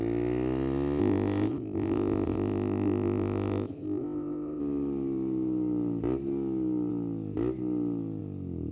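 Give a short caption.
Straight-piped KTM Duke 125's single-cylinder four-stroke engine.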